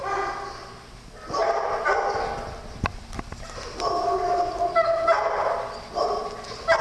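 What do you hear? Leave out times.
Dogs barking in repeated bursts.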